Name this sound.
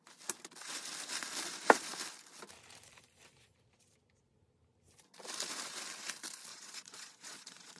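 plastic bag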